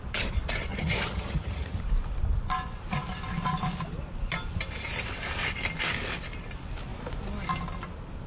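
Metal clinks and knocks from a camp oven and its lid being handled over the fire. There are sharp knocks near the start, halfway through and near the end, a short ringing clink about three seconds in, and some scraping in between.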